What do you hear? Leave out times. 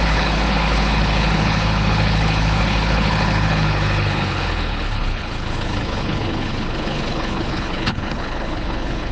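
Isuzu NPR 115 six-wheel truck's diesel engine running while the truck reverses through sandy field soil.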